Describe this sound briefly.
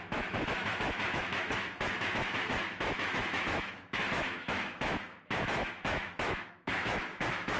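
Several large double-headed drums beaten hard with sticks in a fast, dense, driving rhythm.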